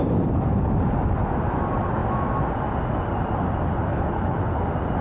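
Mercedes-Benz eActros battery-electric truck driving on a road: steady tyre and road noise with no diesel engine note, a little louder in the first second.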